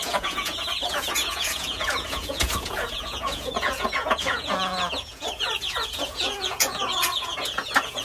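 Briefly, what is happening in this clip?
Aseel-type game chickens clucking and calling in their pens.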